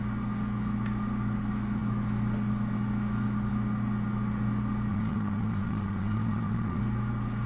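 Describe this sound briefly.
Steady low electrical hum with two constant tones over a faint even hiss, unchanging throughout.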